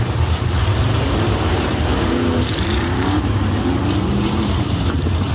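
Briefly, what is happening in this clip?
Several demolition derby cars' engines revving up and down over a steady low rumble, the revs overlapping and climbing higher now and then.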